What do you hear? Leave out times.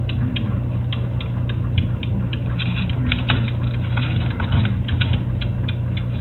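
Kitten suckling milk from a small nursing bottle.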